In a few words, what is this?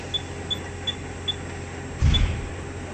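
touchscreen beep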